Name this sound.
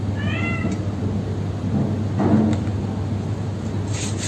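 cat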